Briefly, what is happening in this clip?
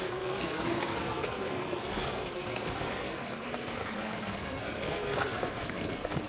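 1/10-scale RC crawler (Axial SCX10 II) with a 540 35-turn brushed motor driving over dry leaves: a low, wavering motor whine under rustling and crunching leaves.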